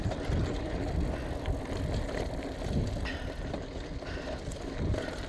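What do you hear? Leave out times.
Mountain bike riding over a dirt and rock trail: a steady rumble from the tyres with sharp knocks and rattles from bumps.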